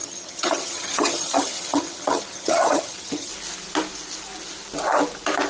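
Steel spoon scraping and tapping against a metal kadai in irregular strokes, about one or two a second, as a grated-coconut mixture is stirred in hot oil, with a faint sizzle underneath. The mixture is being sautéed lightly so it loses its raw taste.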